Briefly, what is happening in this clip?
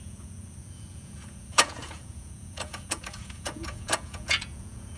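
Irregular sharp clicks and taps from hands and tools working on a trash pump's small gasoline engine.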